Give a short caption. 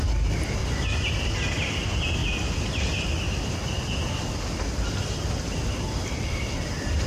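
Outdoor insect chorus: several steady high-pitched trills, with stretches of bird chirping over them and a low rumble with a few soft thumps underneath.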